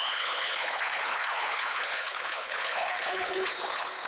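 Basketball game in a sports hall: spectators clapping and cheering, fading over the first few seconds, with a high steady tone cutting off under a second in. The ball bounces and sharp clicks and knocks come off the court throughout, with a short shout about three seconds in.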